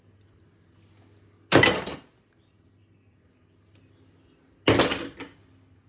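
Two clunks about three seconds apart, each a short clatter of hard objects knocking together: fermentation weights being lifted out of a jar of fermenting carrots and set down.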